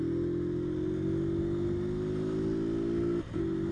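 Honda CG 125 Fan's single-cylinder pushrod engine running under way, its note rising slowly. It dips briefly about three and a half seconds in, then picks up again.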